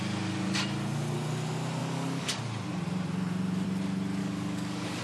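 Turbocharged car engine under hard acceleration, heard from inside the cabin. The revs climb, drop sharply with a short snap at a gear change about two seconds in, then climb again.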